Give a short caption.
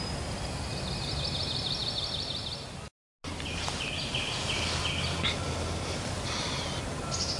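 Woodland songbirds singing: a run of quick downward-sliding whistles.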